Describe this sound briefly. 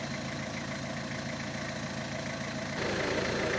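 Minivan engine idling steadily.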